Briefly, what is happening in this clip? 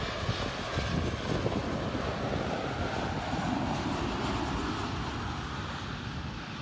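Embraer E-Jet regional airliner's turbofan engines at approach power as it passes low and lands.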